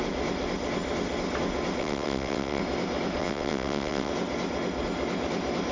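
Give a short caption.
Diesel locomotive engine running close by, a loud, steady, rapidly pulsing drone, as the locomotive moves slowly up to a car to couple.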